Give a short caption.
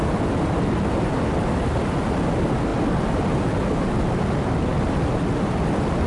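Heavy rain falling in a steady, unbroken downpour: a dense, even rush with most of its weight in the low and middle range and no separate drops standing out.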